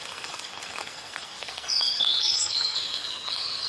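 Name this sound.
bird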